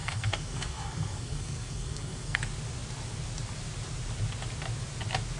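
Typing on a computer keyboard, with mouse clicks: a quick run of keystrokes at the start, then scattered single clicks, over a low steady hum.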